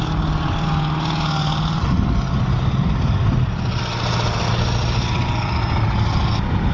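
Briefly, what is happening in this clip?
M109A7 Paladin self-propelled howitzers firing.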